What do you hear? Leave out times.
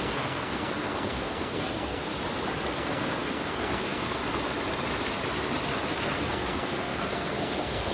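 Rushing water of a waterfall.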